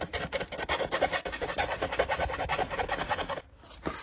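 Round file rasping in rapid back-and-forth strokes inside a motorcycle swing arm's pivot bushing bore, cleaning up a hole that had been bent out of round and hammered back. The filing stops about three and a half seconds in.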